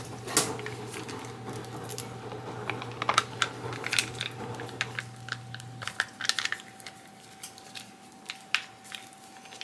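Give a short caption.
Long cooking chopsticks clicking and tapping against a ceramic plate as pieces of fried chicken are set on it, in quick irregular knocks.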